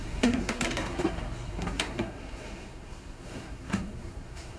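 Metal baking tray being slid into an oven, clattering and knocking against the oven's rails a few times, loudest about half a second in, over a steady low hum.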